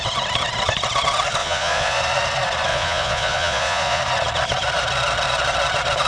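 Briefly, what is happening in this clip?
Electric motor and gears of a radio-controlled toy truck whining as it drives, the pitch rising and falling with speed, over a rumble of tyres on the pavement.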